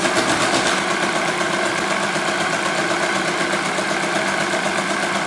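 1956 Friden STW10 electromechanical calculator running on without stopping, its mechanism clattering in a steady, rapid, even rhythm. Dividing by zero, it keeps subtracting nothing, never overflows, and is stuck in an endless division loop.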